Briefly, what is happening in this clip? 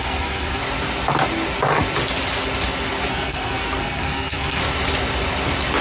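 Small 3D-printed plastic parts being handled and fitted together.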